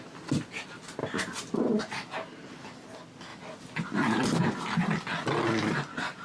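Two small dogs play-fighting, growling in bouts that are loudest from about four seconds in, with a sharp knock about half a second in.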